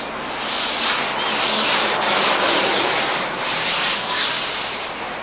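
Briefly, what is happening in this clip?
Sandpaper on a hand sanding block rubbing back and forth over the painted steel roof of a 1986 Ford Mustang, taking it down toward bare metal. A steady scratchy hiss that swells and eases with the strokes.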